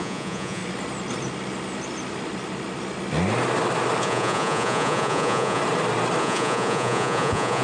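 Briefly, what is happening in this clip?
JCB 3DX backhoe loader's diesel engine running, revving up and dropping back several times as the machine works.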